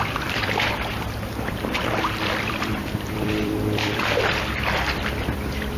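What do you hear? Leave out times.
Pool water splashing and sloshing in irregular bursts as booted feet kick at the surface beside an inflatable float, over a steady low hum.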